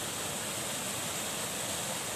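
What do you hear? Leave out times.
Small river waterfall pouring over a rock ledge into a pool: a steady, unbroken rush of falling water.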